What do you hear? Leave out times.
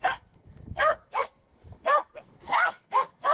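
A small dog barking in short, high yaps, about ten of them at uneven intervals, some in quick pairs.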